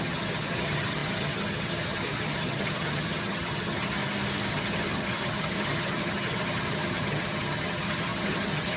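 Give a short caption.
Roller-type shell and clam washing machine running steadily: a constant motor hum with an even hiss over it.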